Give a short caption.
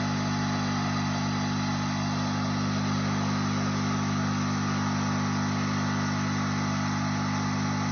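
Hot-air rework station blowing steadily, a constant fan hum with a rushing hiss of air, as its nozzle heats a chip on a TV main board to melt the solder so the chip seats.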